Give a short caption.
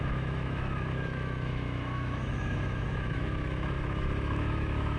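Suzuki King Quad 750 ATV's single-cylinder engine running while riding, its pitch rising and falling again and again with the throttle.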